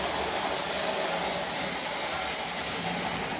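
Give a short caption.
Lionel O gauge toy trains running on three-rail tinplate track: a steady mix of wheel clatter and motor noise.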